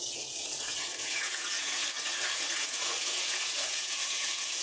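Dried milkfish (daing na bangus) frying in hot oil in a wok: a steady, loud sizzle.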